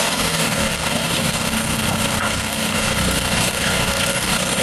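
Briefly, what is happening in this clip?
Hyundai Genesis Coupe's 2.0-litre turbocharged four-cylinder idling steadily just after starting, running for the first time on a newly fitted K&N cold air intake.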